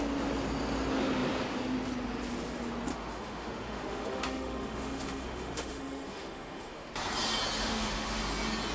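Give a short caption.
Street traffic noise: a steady low rumble of vehicles.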